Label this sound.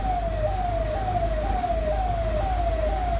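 siren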